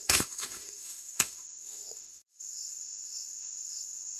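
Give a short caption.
A steady, high-pitched chorus of insects.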